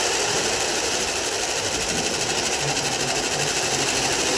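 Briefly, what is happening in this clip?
Steady, dense mechanical noise with a fast, grainy rattle, like a machine running.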